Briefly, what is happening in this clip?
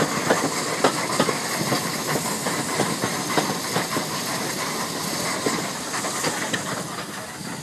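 A steam-hauled train running, heard from an open carriage window behind a 3F steam locomotive: the wheels clatter over the rail joints under a steady hiss of steam.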